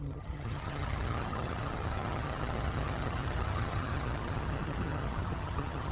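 Steady vehicle noise: a low engine rumble under a broad, even hiss that grows louder about half a second in.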